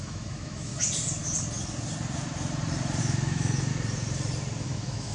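Low engine rumble, likely a motor vehicle passing at a distance, swelling to its loudest a little past halfway, with faint high chirps scattered above it.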